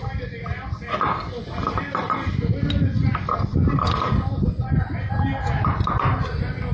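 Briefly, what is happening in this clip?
Bamboo sticks and string being handled against a wooden plank floor, giving scattered sharp knocks and taps, with people talking over them.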